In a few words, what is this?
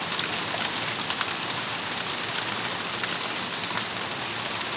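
rain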